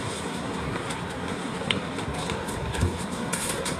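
Thin craft paper being folded and creased by hand, with soft rustles and a few small crisp crackles, clustered about three and a half to four seconds in, over a faint steady hum.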